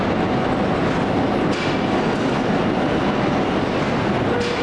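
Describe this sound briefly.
Vegetable sorting line machinery running: a loud, steady, dense rattling clatter.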